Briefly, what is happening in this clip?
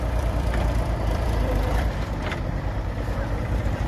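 Diesel engines of a farm tractor and a backhoe loader running steadily.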